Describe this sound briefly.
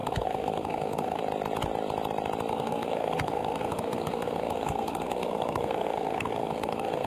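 Gasoline chainsaw running in a felling cut through a large tree trunk. Its revs swing up and down.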